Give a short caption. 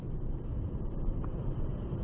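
Rushing whitewater of a river in flood, heard close up from the kayak: first a heavy, dull rumble with wind buffeting on the microphone.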